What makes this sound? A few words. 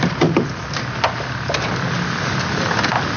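boat deck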